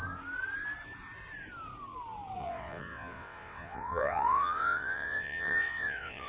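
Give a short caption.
Police-car siren wailing.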